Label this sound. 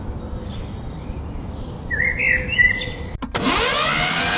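tractor engine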